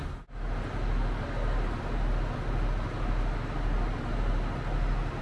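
Irish Rail InterCity diesel railcar train idling at the platform, a steady low engine hum under the echoing noise of a busy train shed. The sound cuts out briefly about half a second in.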